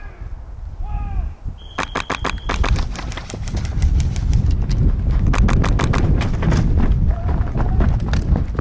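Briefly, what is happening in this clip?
Airsoft guns firing in rapid bursts.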